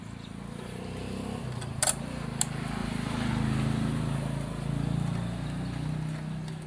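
Old Singer treadle sewing machine running, a low mechanical rumble from its drive and freshly fitted rotary hook that swells and eases. Two sharp clicks come about two seconds in.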